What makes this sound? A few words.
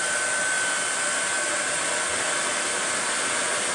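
hair dryer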